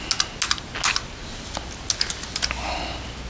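Typing on a computer keyboard: a dozen or so irregular keystrokes as a word and a few letters are entered into a form.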